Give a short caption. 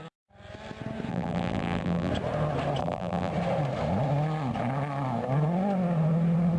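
World Rally Cars at full speed, their turbocharged engines revving up and dropping back again and again through gear changes as they pass.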